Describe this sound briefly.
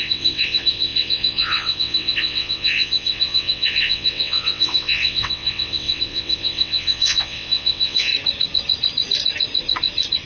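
Night insects keep up a steady, rapid, high-pitched trill that breaks off briefly a few times. Scattered sharp taps come from a curved knife slicing green chillies against a wooden log.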